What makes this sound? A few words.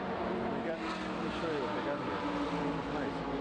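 race car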